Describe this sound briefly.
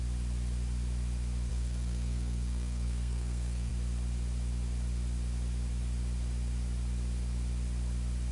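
Steady electrical hum with a set of low tones and a constant hiss on top, unchanging throughout, with no voice heard.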